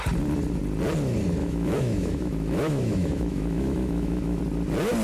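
A motor vehicle engine, after a short noisy burst, catches and idles, revved in four quick blips that rise and fall back. It cuts off suddenly at the end.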